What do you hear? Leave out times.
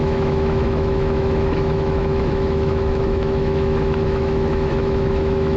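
Evinrude 150 outboard motor running at a steady cruising speed, its engine note holding constant over a rush of wind and water.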